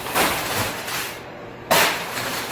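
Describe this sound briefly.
Crumpled brown kraft packing paper rustling and crinkling as it is pulled out of a cardboard box.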